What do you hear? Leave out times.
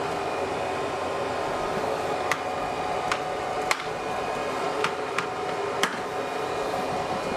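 Bitmain Antminer S19j Pro's cooling fans running at speed with the cooler enclosure's lid open.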